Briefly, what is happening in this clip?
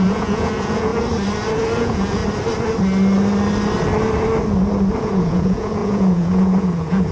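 Two-stroke engine of a 125 cc six-speed shifter kart at racing pace, its pitch climbing as it accelerates and falling off as it slows for corners, again and again through the lap.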